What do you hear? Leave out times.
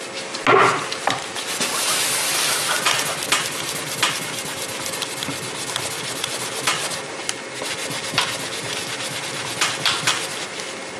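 Hands rubbing and wiping a small piece of cured GM8300 metal-filled epoxy putty with a paper towel on a workbench, polishing it to bring out a metallic shine. A soft scraping and rustling goes on throughout.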